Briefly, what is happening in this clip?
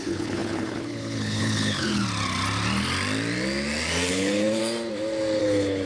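Horex VR6 motorcycle's 1200 cc VR6 engine idling steadily.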